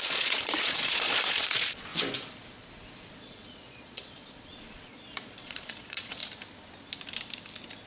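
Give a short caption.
Baking paper crinkling and rustling as it is pressed and folded into a rectangular metal cake pan.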